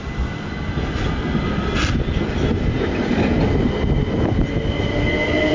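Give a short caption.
Bombardier Electrostar electric multiple unit running on the rails.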